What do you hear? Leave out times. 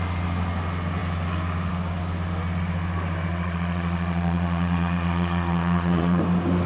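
A de Havilland Canada DHC-6-200 Twin Otter floatplane's twin turboprop engines and propellers at takeoff power during its takeoff run on water.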